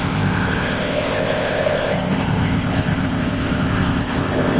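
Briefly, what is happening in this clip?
Mercedes-Benz SLS AMG GT3's naturally aspirated 6.2-litre V8 racing engine under hard running, heard from inside the cockpit. The engine note holds steady for stretches and jumps in pitch at each gear change, several times, over tyre and wind noise.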